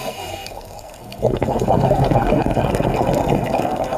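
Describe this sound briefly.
A scuba diver breathing through a regulator underwater.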